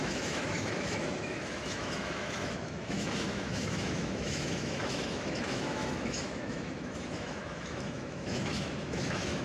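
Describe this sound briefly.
A freight train of railway tank wagons rolling past close by, its wheels clacking again and again over rail joints above a steady rolling rumble.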